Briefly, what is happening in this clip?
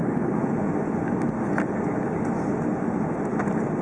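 Steady, even roar of distant jet aircraft engines, with no change in level.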